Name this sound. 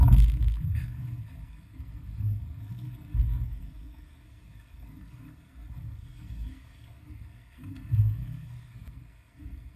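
boat hull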